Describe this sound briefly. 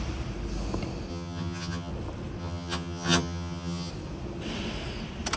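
Keys and key fob jangling, with a handful of sharp clicks as the key is handled and turned at the steering column of a Wuling Air EV.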